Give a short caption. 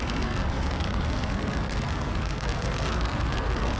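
Rain falling on wet paving.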